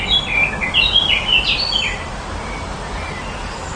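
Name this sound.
songbird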